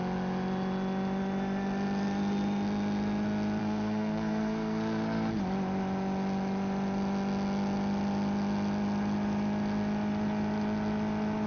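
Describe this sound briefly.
Formula F race car engine heard onboard.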